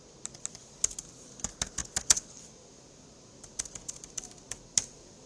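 Computer keyboard keystrokes typing a short command in two quick runs of clicks. The sharpest keystroke comes a little after four and a half seconds in.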